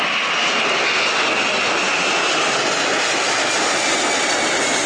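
Twin turbofan engines of a Delta Boeing 767 at climb power just after takeoff: loud, steady jet noise with a high whine that slowly falls in pitch as the airliner climbs away.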